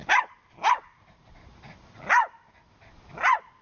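A dog barking four times in short, loud barks, spaced between half a second and a second and a half apart.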